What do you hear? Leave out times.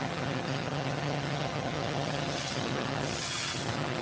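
Loaded coal train passing: a steady rumble and rattle of hopper cars rolling on the rails.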